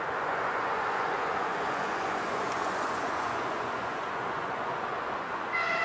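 ChS7 DC electric locomotive hauling a passenger train as it approaches, with a steady rolling noise of wheels on rails. Near the end the locomotive gives one short, high horn toot.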